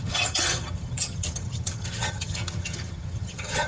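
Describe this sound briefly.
Scattered light clicks and clinks of metal parts being handled as the front brake rotor and steering knuckle assembly is moved by hand.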